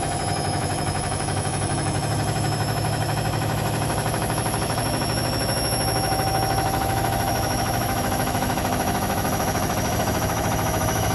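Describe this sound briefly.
Hotpoint Ultima WT741 washing machine in its final spin with towels, the drum speeding up: a whine rises slowly in pitch and the sound grows louder over a heavy low rumble. The load is unbalanced and the tub's shock absorbers have come off, so the drum shakes hard as it spins.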